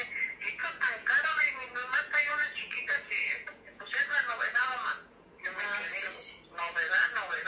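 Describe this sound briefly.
A recorded phone conversation playing back: voices talking in stretches, with short pauses between them.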